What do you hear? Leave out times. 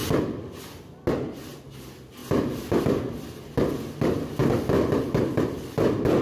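Sky rockets (kwitis) going off.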